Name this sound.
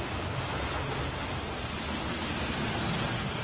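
roller coaster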